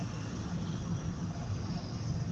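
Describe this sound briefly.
Steady road and engine noise heard from inside a moving vehicle.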